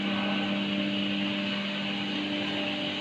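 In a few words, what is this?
edge banding machine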